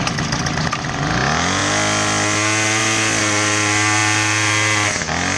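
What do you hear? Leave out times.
Troy-Bilt TB25SB string trimmer's small two-stroke engine running, now that its ignition module has been replaced. It revs up to a high, steady speed.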